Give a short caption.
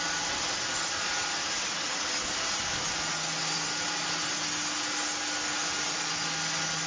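Two-blade circular-saw edger running, its electric motors humming steadily under a broad hiss as boards are fed through and ripped along their edges.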